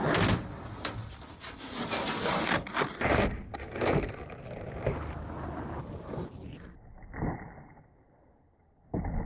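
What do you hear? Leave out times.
Skateboard wheels rolling on concrete, broken by many sharp clacks of the board popping and landing.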